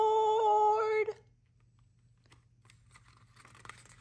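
A woman's voice holding a long, steady 'aboooard' at one pitch, calling 'all aboard' like a train conductor; it stops about one and a half seconds in. After it, only faint rustles and clicks.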